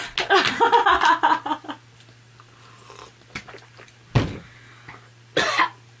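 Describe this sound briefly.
Young women coughing and laughing with their mouths burning from hot chillies.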